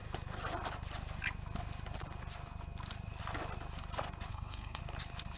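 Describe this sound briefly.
Flat cardboard snack box being worked open by hand: scattered taps, scrapes and rustles of cardboard.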